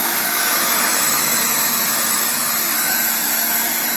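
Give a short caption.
CopterX 500 electric RC helicopter's brushless motor and rotor spooling up.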